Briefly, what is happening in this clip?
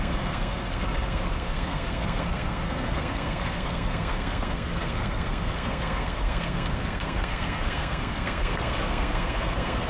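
Steady drone of construction machinery.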